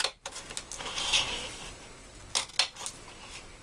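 A Stampin' Up! Word Window paper punch cutting through cardstock, each press giving a sharp click: one just after the start and two close together about two and a half seconds in.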